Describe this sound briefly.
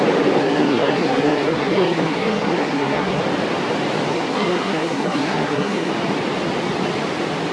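Sound of a thunderstorm.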